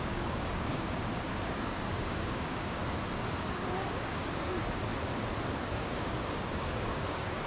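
Waterfall rushing, a steady, unbroken hiss of falling water.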